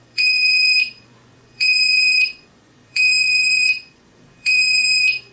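The buzzer on a homemade laser tripwire alarm board sounds four high-pitched beeps, each just over half a second long and about one and a half seconds apart. This is the alarm being tripped: its light-dependent resistor has lost the laser beam.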